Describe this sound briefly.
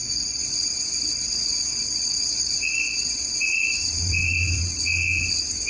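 Steady night-time insect chorus of crickets trilling, with an unidentified animal call cutting through.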